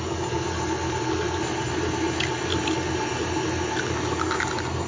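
KitchenAid stand mixer running steadily, its paddle beating a wet butter-and-sugar batter as eggs go in, with a few light ticks along the way.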